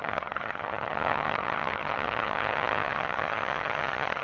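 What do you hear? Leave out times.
Bell 412 helicopter's rotor and twin turboshaft engines running loud and steady, with a constant low beat under the rush of the rotor.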